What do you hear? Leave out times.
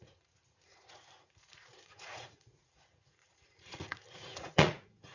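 Bread dough being kneaded by hand in a glass bowl: irregular squishing and rubbing of the dough.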